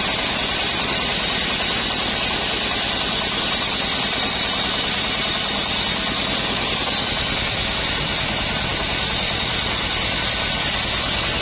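Engine-driven portable band sawmill running steadily while its blade cuts along a block of acacia timber, wood that is hard and heavy to saw.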